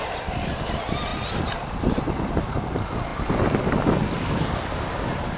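Wind rumbling on the microphone and surf washing over the shore rocks, while an RC scale crawler's electric motor and gears whine in short spells as it climbs over the rocks.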